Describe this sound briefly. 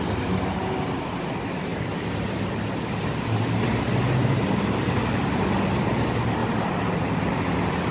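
Road traffic.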